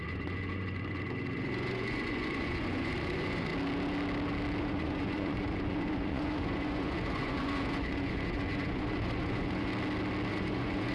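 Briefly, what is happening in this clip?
Very loud V8 engine of a Midwest Modified dirt-track race car, heard from inside the car at racing speed.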